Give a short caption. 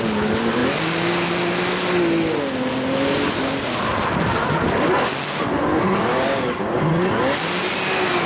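A performance car's engine revving up and down over and over, with tyres squealing under hard driving such as drifting.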